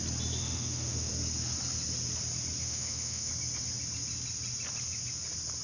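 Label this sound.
insects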